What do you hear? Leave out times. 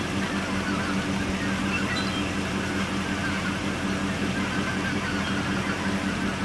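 Geese in flight overhead, their calls faint and scattered, over a steady low hum like an idling engine.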